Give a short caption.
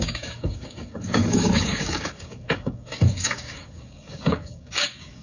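Thin wooden wall paneling being pulled off and broken up by hand.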